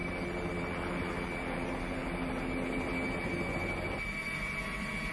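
Helicopter in flight: steady engine and rotor noise with a low hum, its tone changing about three and a half seconds in.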